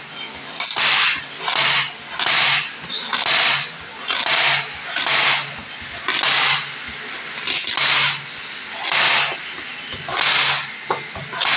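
Chef's knife slicing a raw carrot into rounds on a cutting board: a steady run of short slicing cuts, about one and a half a second, roughly twenty in all.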